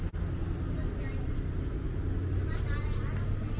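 City street traffic: a steady low rumble of idling and passing cars, with indistinct voices briefly heard in the middle and near the end.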